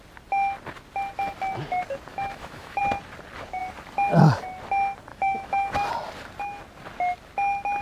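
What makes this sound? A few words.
metal detector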